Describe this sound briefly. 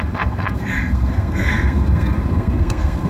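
Fishing boat's engine running with a steady low rumble.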